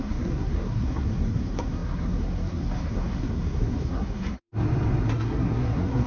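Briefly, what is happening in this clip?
Cabin noise of a Boeing 747-400 taxiing: a steady engine hum carried through the fuselage.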